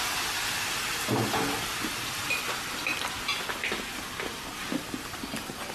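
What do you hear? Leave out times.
Banana-oat pancake batter sizzling as it is poured into a hot non-stick frying pan.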